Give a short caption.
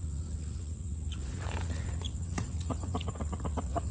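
A flock of backyard chickens clucking.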